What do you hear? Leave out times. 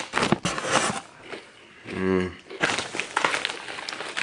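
Foil chip bag crinkling and rustling as it is pulled open and handled, with a hand reaching in for chips.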